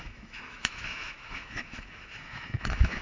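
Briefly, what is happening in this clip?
Close rustling and crackling with many irregular sharp clicks and knocks, like brushing and crunching through dry bankside vegetation right at the microphone.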